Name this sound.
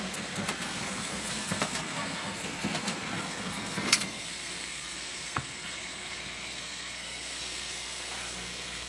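book sewing machine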